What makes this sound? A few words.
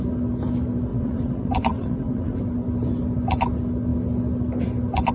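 hum and clicks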